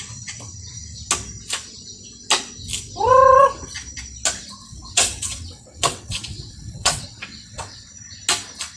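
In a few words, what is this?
machete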